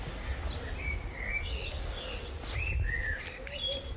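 Small birds chirping, several short call notes one after another, over a low background rumble.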